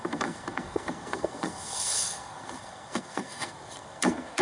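Mailbox post's elbow arm piece clicking and knocking as it is slid into the groove of the post. Near the end comes a run of regular knocks, about three a second, as it is tapped down into place.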